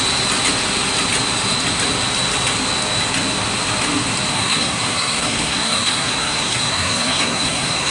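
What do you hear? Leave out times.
Puffed corn snack extrusion line running.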